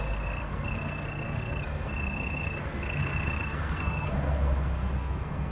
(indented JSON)
{
  "title": "Hořejší nábřeží, Chirping Smíchov",
  "date": "2008-09-05 13:10:00",
  "description": "Smichov is full of cars all the time. There are two big arteries of traffic with thousands cars just passing through. Smichov is literally enclosed by cars and traffic noise. When I use to go to the Smichov’s riverside, close to the Railway Bridge, I have to pass one of the traffic corridors. There is a small\natural beach just next to the road. I’ve recorded chirping of small cricket, compeeting in the bushes with the sound of cars passing by, just one meter from there.",
  "latitude": "50.07",
  "longitude": "14.41",
  "altitude": "190",
  "timezone": "Europe/Prague"
}